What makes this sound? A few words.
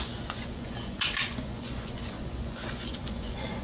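plastic bag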